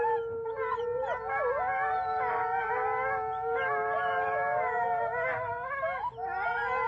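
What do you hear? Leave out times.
Grey wolves howling in chorus: several long, steady howls at different pitches overlap.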